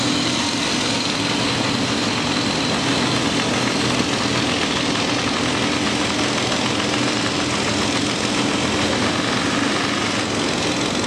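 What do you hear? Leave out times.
Excavator at a night demolition site, its engine running in a loud, steady drone with a constant hum and no let-up.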